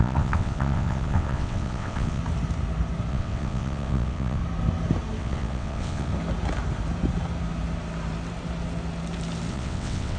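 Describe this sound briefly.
Sumitomo hydraulic excavator's diesel engine running steadily as it digs and loads soil into a dump truck, with a few knocks from the bucket and the work.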